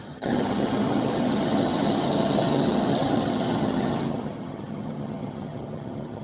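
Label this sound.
hose water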